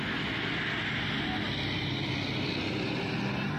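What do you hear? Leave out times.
Truck passing on a road.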